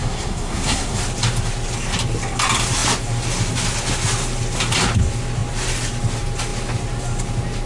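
Baseball trading cards being handled and flipped through by hand: soft, scattered rustles and light card clicks, the most noticeable about five seconds in, over a low steady hum.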